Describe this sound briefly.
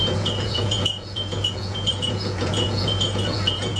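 Small bell on a sugarcane juice crushing machine tinkling in a rapid, regular rhythm as the machine turns, over a steady low hum.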